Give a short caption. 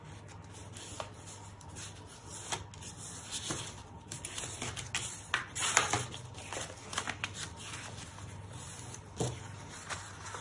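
Stiff cardstock being folded and creased by hand along scored lines: rustling and crackling of card, with sharp crinkles at irregular moments.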